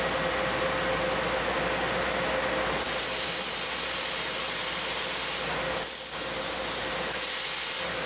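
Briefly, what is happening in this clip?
Tanaka 6 kW laser cutting machine bevel-cutting half-inch mild steel: a steady loud hiss over a constant hum.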